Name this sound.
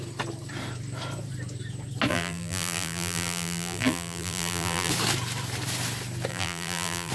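plastic bag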